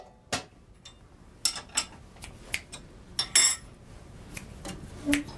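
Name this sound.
compressed air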